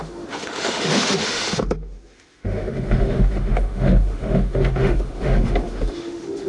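A hooked flathead catfish thrashing and splashing at the water's surface, then water sloshing with low knocks and thumps as it is scooped into a landing net. The sound cuts out briefly about one and a half seconds in.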